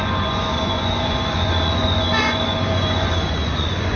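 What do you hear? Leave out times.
Train horn sounding three chord blasts.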